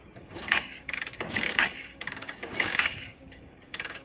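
Honda Shine 125 single-cylinder engine being kicked over again and again without firing: a series of short clattering, ratcheting bursts about a second apart. The bike will not start, which the mechanic puts down to petrol that got into the engine and thinned the engine oil.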